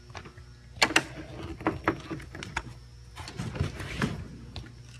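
Scattered light clicks and knocks of an Allen key and metal stage hardware as the corner locks of an IntelliStage folding stage deck are undone by hand.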